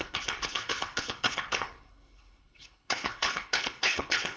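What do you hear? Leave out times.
A deck of tarot cards being shuffled by hand.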